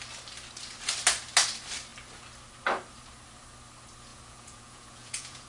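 Clear plastic packaging bags rustling and crinkling as model parts are lifted out of them, with a few sharp crackles in the first three seconds and one faint one later. A steady low hum runs underneath.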